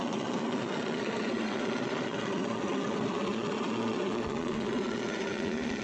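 Small combustion engines of a twin-engine scale RC model airplane idling steadily on the ground.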